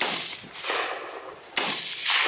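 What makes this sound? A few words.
rifle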